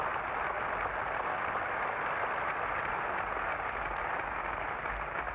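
Large crowd applauding and cheering: a steady, dense wash of noise that eases slightly near the end.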